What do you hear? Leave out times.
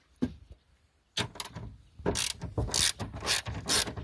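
Ratchet wrench with a 14 mm socket clicking rapidly as it undoes the bolts holding a BMW F30 door mirror. The clicking comes in two long spells with a quiet pause between.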